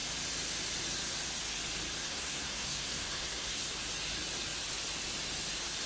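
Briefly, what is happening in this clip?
Walk-behind petrol concrete floor saw running steadily with its diamond blade wet-cutting through a concrete slab: a constant engine drone under a loud, high grinding hiss from the blade in the concrete.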